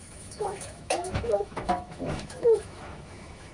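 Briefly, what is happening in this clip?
A voice speaking in short, separated phrases, with crinkling of a plastic bag and light clicks of containers being handled.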